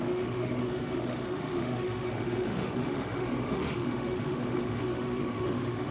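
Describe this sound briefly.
Screw oil press and its screw feeder running steadily: a constant mechanical hum.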